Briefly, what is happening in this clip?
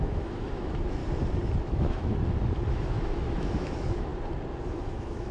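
Wind buffeting the microphone of a bicycle riding at about 25 km/h on an asphalt road, with a steady low rumble of tyres and rushing air and occasional stronger gusts.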